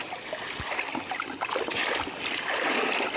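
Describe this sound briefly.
Shallow water splashing and trickling as a plastic mesh basket is swept through weedy water and lifted out, water draining through the mesh, with scattered small knocks and rustles.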